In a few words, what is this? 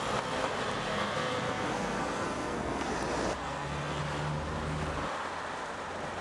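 motor scooter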